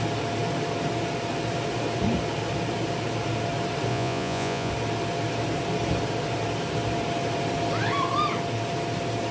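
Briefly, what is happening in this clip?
Electric air blower of an inflatable bounce-house water slide running: a steady whooshing hum with one constant tone through it.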